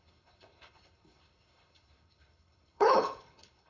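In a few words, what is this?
dog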